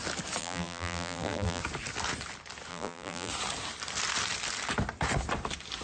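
A cat clawing and tearing at paper and cardboard: irregular rustling and scratching, with a few sharper knocks about a second in and again around four and a half seconds in.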